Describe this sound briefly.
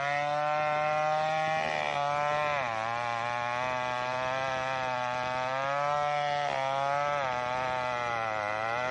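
Stihl two-stroke chainsaw ripping a sengon log lengthwise.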